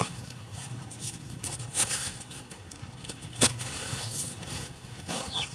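A small hand tool scraping and digging into dry, sandy soil, with loose earth scuffing and trickling in short, irregular strokes and one sharp knock about three and a half seconds in.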